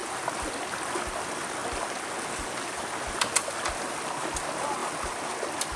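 River water rushing steadily as a small cascade pours over rocks into a pool, with a few short sharp splashes or clicks about three seconds in.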